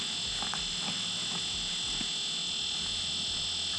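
A steady high-pitched whine made of several constant tones, with a single faint click about three quarters of a second in.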